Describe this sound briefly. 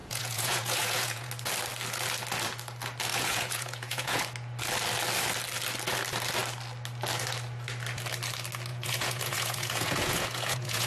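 Kitchen handling sounds: a metal spoon clinking and scraping on a plate and glass dish, and the plastic wrapper of a Paldo Bibimmyeon instant-noodle packet crinkling as it is torn open. A steady low hum runs under most of it.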